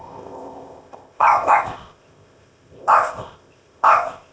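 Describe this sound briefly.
Dog vocalising.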